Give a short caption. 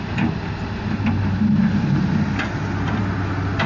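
Komatsu PC200 excavator's diesel engine running steadily as the machine works a pile of soil.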